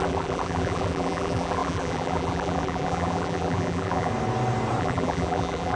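Steady drone of a ship's cargo crane and machinery lowering a slung load into the hold: a low hum with a faint steady whine above it.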